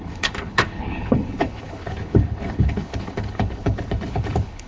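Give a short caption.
Irregular light clicks, taps and rustles of hands working loosened 10 mm taillight nuts off their studs and handling the nuts.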